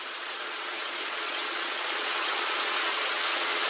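Heavy rain, heard faintly as a steady hiss that fades in and grows gradually louder.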